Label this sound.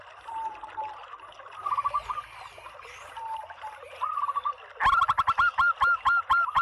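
zebra dove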